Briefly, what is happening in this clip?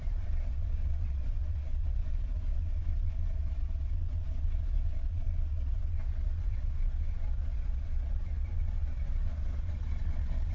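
Kaiser Jeep M715 military truck's engine idling steadily.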